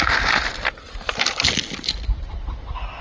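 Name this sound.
sieve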